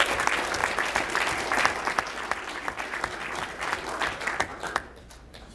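Audience applauding with dense, steady clapping that stops abruptly about four and a half seconds in.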